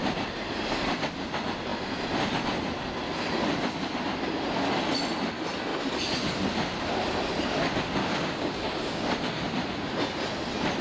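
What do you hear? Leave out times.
Freight cars of a long CN freight train rolling past, their wheels clacking steadily over the rail joints, with a few short high squeaks from the wheels.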